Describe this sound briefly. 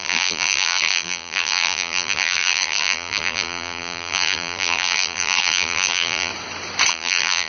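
Plastic layers of an X-Man Volt Square-1 puzzle being turned and sliced by hand while it is scrambled, in irregular runs of quick clicks and rattles with short pauses between.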